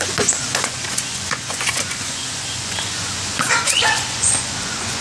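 A small rubber basketball bouncing on a concrete driveway: a run of sharp, unevenly spaced thuds as it is dribbled, over a faint steady low hum.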